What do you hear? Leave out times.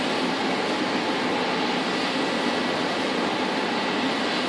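Roland Favorit RFOB offset press running as a UV coating machine together with a conveyor UV drying tunnel and its cooling fans: a loud, steady machine noise with a thin, steady high whine.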